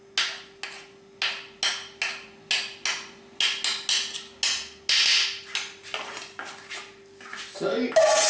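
A metal utensil clinking against dishes in a series of sharp taps, about two or three a second, ending in a louder clatter near the end, over a faint steady hum.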